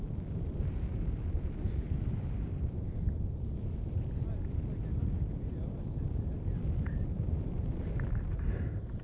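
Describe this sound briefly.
Airflow buffeting an action camera's microphone in tandem paraglider flight.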